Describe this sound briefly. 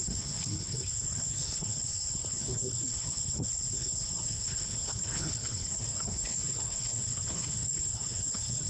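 Steady, high-pitched chorus of forest insects, droning without a break.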